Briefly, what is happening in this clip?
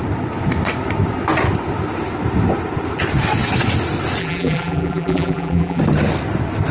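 Cardboard carton and paper being handled: scattered rustles and a few short knocks.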